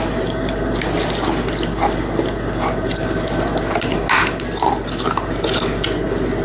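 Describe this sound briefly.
Chunk of cornstarch being bitten and chewed close to the microphone: irregular soft crunches and crackles, with a few sharper crunches among them.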